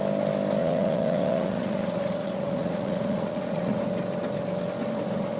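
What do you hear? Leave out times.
A small boat's motor running steadily under way.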